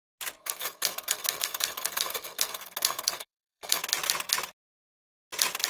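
Typewriter keys clacking in quick runs of strikes, about six a second, in three bursts separated by short silent gaps.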